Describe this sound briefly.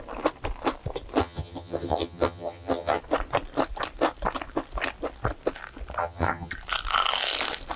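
Close-up crunching and chewing of a crisp, crumb-coated fried cheese ball: a steady run of small crunches with a few louder, longer crunches spread through.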